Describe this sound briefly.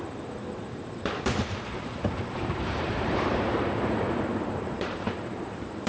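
Aerial firework shells bursting.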